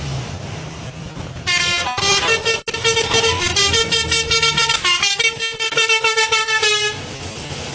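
Car horn honking in a quick run of many short blasts for about five seconds, starting about one and a half seconds in, over the low running of slow-moving cars' engines.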